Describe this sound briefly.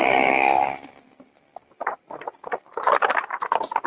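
Wind and road noise on the microphone of a camera riding on a moving bicycle, coming and going in uneven gusts that cut off abruptly between them, with rattling and scraping from the ride.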